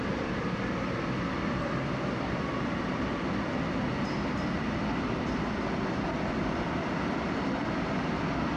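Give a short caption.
Seoul Metro Line 9 9000-series electric train running through a tunnel, a steady, unbroken rumble and rush of wheels and track.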